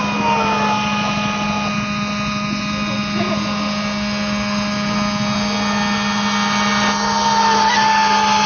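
Radio-controlled speedboat's motor whining as it runs across the water, its pitch gliding up and down. It grows louder and falls in pitch as the boat passes close about seven seconds in.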